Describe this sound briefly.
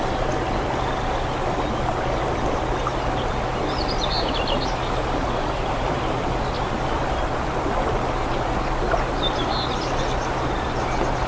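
Steady rush of the San River's flowing water.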